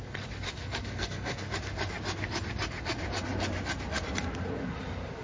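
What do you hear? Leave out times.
Hand pruning saw cutting through the roots of an Argao gubat tree.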